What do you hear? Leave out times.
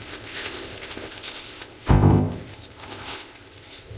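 Crinkly rustling and handling noise from plastic-gloved hands, a banana leaf and a woven tray of raw chicken.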